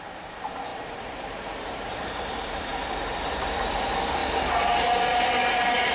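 Freightliner Class 66 diesel locomotive with its two-stroke V12 engine hauling a container train through the station, engine and wheels growing steadily louder as it approaches. The sound jumps in loudness about four and a half seconds in as the locomotive draws close.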